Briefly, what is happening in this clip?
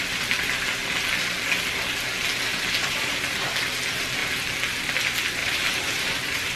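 Chicken thighs sizzling on an electric tabletop grill: a steady frying hiss, with a few sharp pops.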